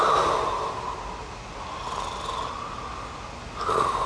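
A man breathing heavily through the nose and mouth in slow, noisy breaths: three breaths about two seconds apart, the middle one weaker.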